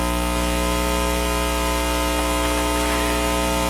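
Steady electrical mains hum: a low, even buzz with many higher tones stacked above it, unchanging throughout.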